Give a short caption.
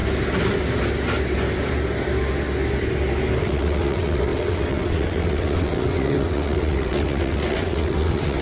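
Stationary Indian Railways electric locomotive running with a steady low hum and whir.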